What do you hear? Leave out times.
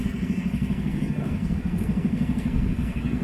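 A motor vehicle engine running steadily close by, a low, evenly pulsing rumble.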